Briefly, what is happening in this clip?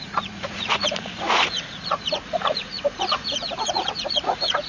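Backyard hens clucking and chattering as a flock, a near-continuous run of short quick clucks with a few brief drawn-out calls.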